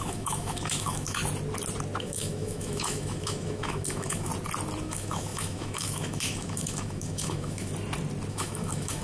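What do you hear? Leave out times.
A person chewing and biting crisp fried bitter gourd (karela fries) with rice, eaten by hand close to the microphone. Many short crunches and mouth clicks come at an irregular pace.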